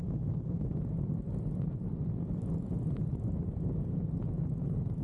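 Motorcycle running steadily at cruising speed, a constant low engine drone mixed with wind rush.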